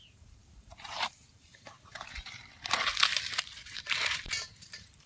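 Dry bajra bhakri (pearl millet flatbread) being torn and crumbled by hand: faint, crisp tearing and crunching in several short bursts, the longest about three seconds in.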